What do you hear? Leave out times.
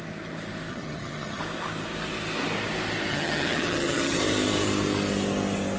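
A small tugboat's diesel engine running steadily as the boat passes close by, with the rush of its bow wave.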